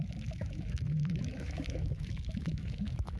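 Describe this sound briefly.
Underwater sound from a camera held below the surface: a low, muffled rumble of water moving around it, with faint scattered clicks and crackles throughout.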